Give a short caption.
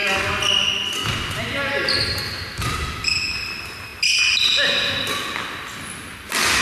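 Badminton play on several courts: rackets hitting shuttlecocks with sharp cracks about half a dozen times, among many short, high squeaks of sneakers on the wooden gym floor, echoing in the large hall.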